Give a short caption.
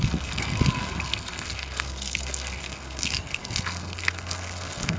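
Water poured from above over a handful of leaves, trickling and splashing as they are rinsed by hand. After a cut, a few sharp clicks as the leaves are put into an empty aluminium drink can.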